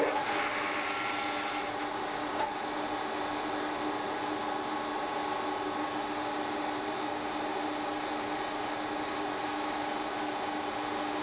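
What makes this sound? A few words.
test bench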